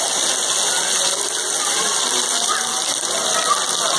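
Steady rain falling on wet stone paving and benches, an even hiss, with one brief louder tick near the end.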